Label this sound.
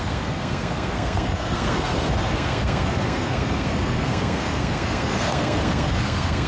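ocean waves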